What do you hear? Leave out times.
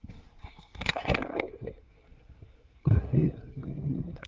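Seawater splashing and gurgling over a waterproof camera housing as it bobs at the surface, dipping in and out of the waves. It comes in four or five rough surges with quieter gaps.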